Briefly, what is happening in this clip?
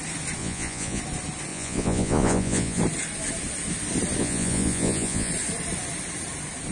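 Car-wash yard sound: people talking over a steady high hiss of water spray.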